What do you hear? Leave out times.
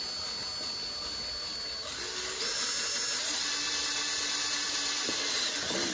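Cordless drill running, its twist bit boring through the plastic bumper grille.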